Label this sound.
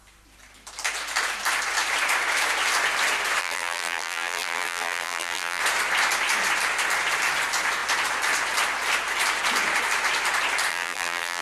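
applause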